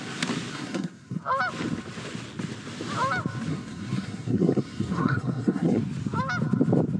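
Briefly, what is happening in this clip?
Goose honking.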